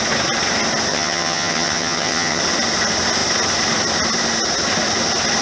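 Engine of a Chance Rides miniature train running steadily as the train rolls slowly along the track, heard from the car right behind the locomotive. There is a constant mechanical noise with a steady high hiss over it.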